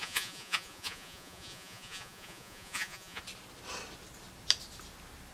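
Light taps and clicks of paper die-cut embellishments being handled and pressed down onto a scrapbook page, scattered and irregular, with a brief paper slide a little after the middle and a sharper click about four and a half seconds in.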